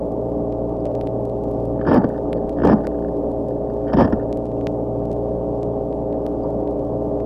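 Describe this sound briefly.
White grunt (Key West grunt) grunting, recorded underwater in an aquarium tank: six short grunts at uneven intervals over a steady background hum.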